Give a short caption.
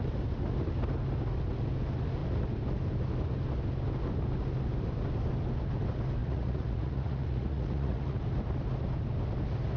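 Suzuki M109R's 1783 cc V-twin engine running at a steady cruise, with wind rushing over the microphone.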